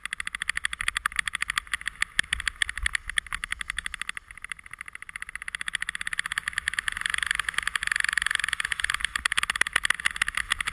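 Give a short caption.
Skis sliding and scraping over a groomed piste on a downhill run, a continuous gritty hiss with a low wind rumble on the camera microphone.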